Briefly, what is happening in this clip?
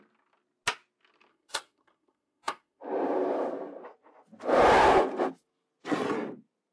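Mini magnetic balls clicking sharply as they snap together, with stretches of rattling and scraping as balls rub and roll against each other.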